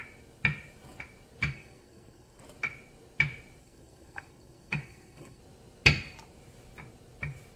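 Wooden handled rolling pin clicking and knocking against a granite countertop as it is pushed back and forth over a sheet of pasta dough. The clicks come unevenly, about one to two a second, with one louder knock a little past halfway.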